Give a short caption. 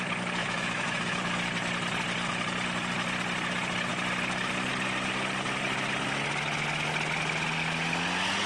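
Flexwing microlight trike's engine and propeller, running steadily at low power.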